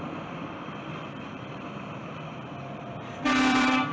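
School bus engine running as the bus rolls forward, then near the end a single loud horn blast of about half a second that stops sharply.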